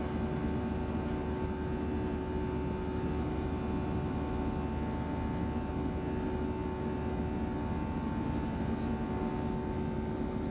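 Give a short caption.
Cabin noise of an Airbus A320-214 in its climb after takeoff, heard from a window seat over the wing: the CFM56-5B engines running at steady climb power, a loud, even rumble with several steady humming tones over it.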